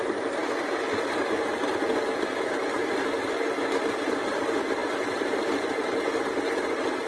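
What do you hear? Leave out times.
Baratza Encore conical burr coffee grinder running steadily, grinding beans on a fine espresso setting.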